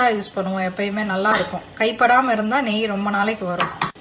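A woman talking throughout, with one brief metal clink of a utensil against a stainless-steel saucepan about one and a half seconds in.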